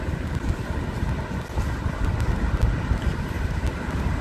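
City street noise on a phone microphone: a steady low rumble of wind on the mic and distant traffic.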